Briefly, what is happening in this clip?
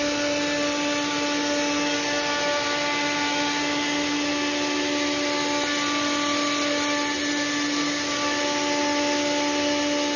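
CNC woodworking machine running with a steady whine, its pitch holding level.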